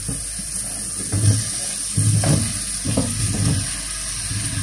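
Potato pieces tipped from a plastic bowl into a pot of frying onion, carrot and pepper, tumbling in three rushes about a second apart over the sizzle of the frying.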